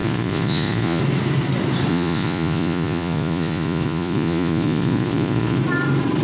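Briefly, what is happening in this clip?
A baby macaque giving a few faint, short, high squeaks, over a steady low hum.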